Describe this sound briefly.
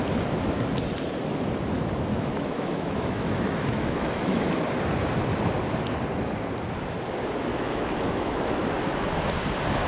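Whitewater rapids rushing and splashing around an inflatable kayak as it runs through them.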